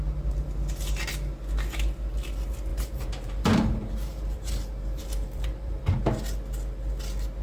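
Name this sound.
knocks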